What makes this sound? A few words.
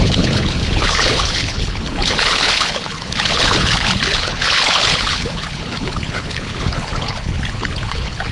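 fish splashing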